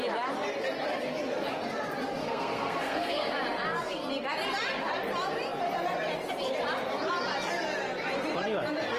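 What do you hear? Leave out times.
Many people talking at once: steady, overlapping chatter of a gathered crowd in a large room.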